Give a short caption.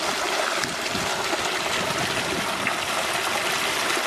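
Steady rushing noise, like running water, with no distinct strokes or events.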